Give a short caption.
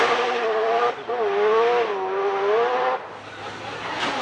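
Twin-turbo 26B four-rotor rotary engine of a Mazda MX-5 Miata ND drift car revving hard, its pitch swinging up and down again and again as the car drifts, with tyres squealing.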